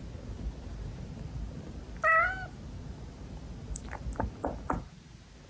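A cat gives one short meow that rises slightly, followed about two seconds later by a few sharp clicks, the last two the loudest.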